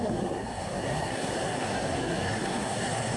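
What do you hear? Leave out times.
Strong thunderstorm wind gusting across the microphone.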